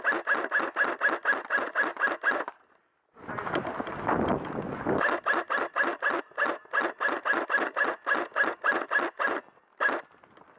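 Airsoft gun firing long strings of shots, about six or seven a second, each shot a sharp click with a short ringing tone. Two strings are broken by a pause of about two and a half seconds, and a single last shot comes near the end.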